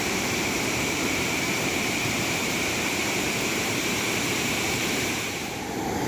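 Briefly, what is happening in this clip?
Water pouring over a reservoir spillway, a steady loud rush of falling water.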